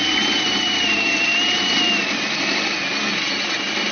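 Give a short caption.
Cordless drill boring a hole through a metal bumper with a twist bit, a steady cutting drone with a high wavering whine.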